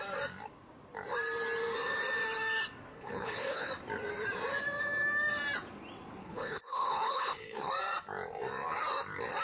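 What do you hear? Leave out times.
Pig squealing again and again.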